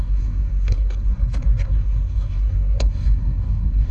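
Steady low rumble with a few clicks and knocks, the sharpest about three seconds in, as gear is lifted out of a car boot.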